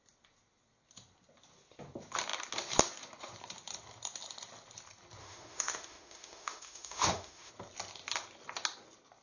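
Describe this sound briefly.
Raw potato slices and vegetable pieces being pushed around by hand in a glass baking dish, in irregular clicks, knocks and rustles.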